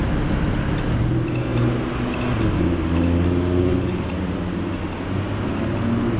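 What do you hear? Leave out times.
Audi R8 V10 Plus's 5.2-litre V10 engine and exhaust running loudly as the car drives off, its pitch stepping up and down, over street traffic.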